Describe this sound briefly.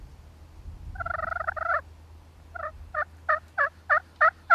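Turkey calling: two short rattling calls.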